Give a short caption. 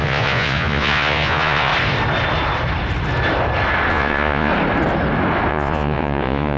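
Boeing 737's twin jet engines at takeoff thrust during the takeoff roll and climb-out.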